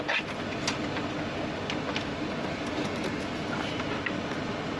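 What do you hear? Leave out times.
A steady low hum with a few small clicks and knocks as a cable plug is handled and pushed into the outlet of a Bluetti AC180 portable power station.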